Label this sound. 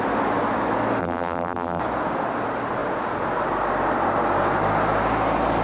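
traffic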